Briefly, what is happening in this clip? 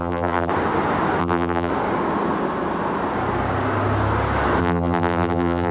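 Road traffic passing: a swell of tyre and engine noise that rises and fades.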